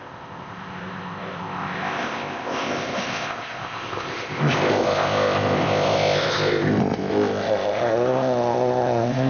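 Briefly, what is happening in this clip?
Subaru Impreza rally car with a turbocharged flat-four engine, approaching and passing at full attack on a gravel stage. The engine climbs in pitch and grows loud, with several quick drops and rises in pitch in the loudest stretch as the driver lifts and changes gear.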